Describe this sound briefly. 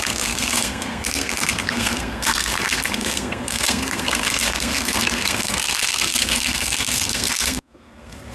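Parchment baking paper crinkling and rustling in repeated bursts as it is peeled back from the sides of a baked cheesecake.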